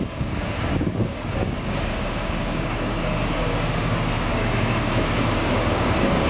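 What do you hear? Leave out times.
Diesel engine of an HST 125 Class 43 power car running as the train draws in, a steady low hum with a faint whine that grows slowly louder as it approaches.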